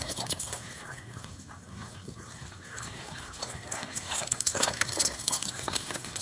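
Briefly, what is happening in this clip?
Footsteps crunching through fresh snow, with dogs running about close by.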